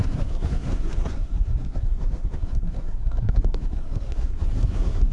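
Wind buffeting the microphone: a loud, constant low rumble.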